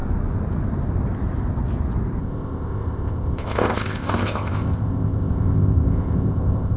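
A splash on the water's surface about three and a half seconds in, over steady wind noise on the microphone, with a low thump near the end.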